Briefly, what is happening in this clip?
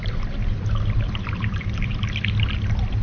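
Water gurgling and trickling along the hull of a kayak moving through calm river water, over a steady low rumble.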